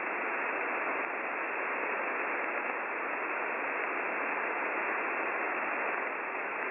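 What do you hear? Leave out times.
Radio static from an online shortwave receiver in AM mode.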